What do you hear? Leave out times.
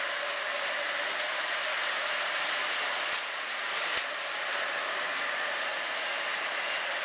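Several O-gauge Lionel and MTH model trains running together on the layout's metal track: a steady whir of motors, gears and wheels on rails, with a faint click now and then.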